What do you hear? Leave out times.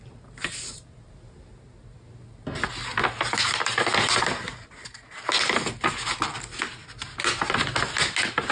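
Kraft paper envelope rustling and crinkling as it is handled and opened by hand, with many small crackles and clicks.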